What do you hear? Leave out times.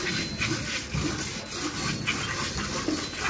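Hand-milking a Gir cross cow: streams of milk squirting from the teat into a steel bucket that holds foamy milk, in quick repeated spurts.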